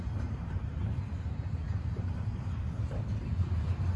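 Double-stack intermodal freight train rolling past, its well cars' steel wheels on the rails making a steady low rumble.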